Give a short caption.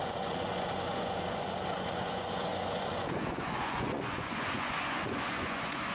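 Steady drone of an asphalt paver's diesel engine running.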